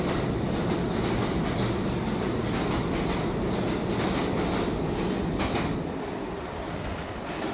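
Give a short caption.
R160 subway train's Siemens traction motors whining and rising in pitch as the train accelerates out of the station. Under the whine are a heavy rumble and a quick run of wheel clicks over the rail joints as the cars pass.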